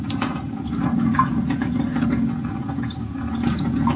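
Thin stream of tap water running onto a wet Imperia La Roccia finishing stone, with light strokes of a straight razor across the stone as it is honed.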